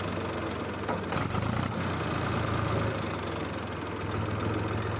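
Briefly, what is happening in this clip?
IHC 383 tractor's three-cylinder diesel engine running steadily under way.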